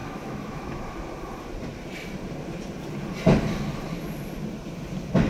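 Cable car rolling on its rails with a steady rumble, broken by two loud knocks about two seconds apart in the second half.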